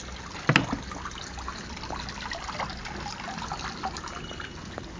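Steady trickle of filtered water from a small pond pump falling back into a garden pond, with one sharp knock just under a second in.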